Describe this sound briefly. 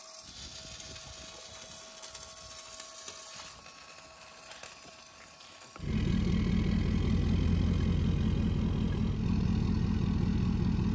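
MIG welding crackling and hissing steadily.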